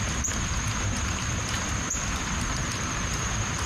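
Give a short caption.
Heavy rain falling steadily.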